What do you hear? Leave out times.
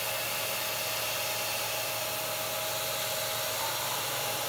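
Milling machine cutting a part with a carbide three-flute end mill under air-driven mist coolant: a loud steady hiss with steady machine tones.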